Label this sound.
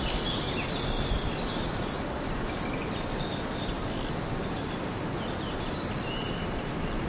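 nature ambience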